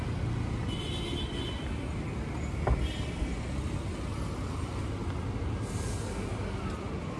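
Road traffic on a city street: cars and motorcycles passing with a steady low rumble, and a single sharp knock about two and a half seconds in.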